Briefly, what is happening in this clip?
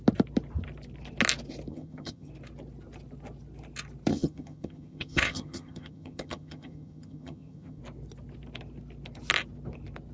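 Scattered sharp metallic clicks and scrapes of a small screwdriver backing the cover screws out of a Tillotson diaphragm fuel regulator.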